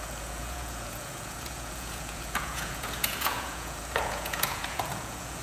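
Chicken cooking in a stainless steel pot on the stove: a steady low rumble and hiss, with a few sharp crackles and pops from about two and a half to five seconds in.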